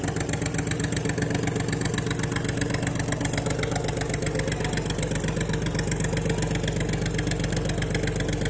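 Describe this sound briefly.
An engine running steadily at idle, a constant low drone that does not change.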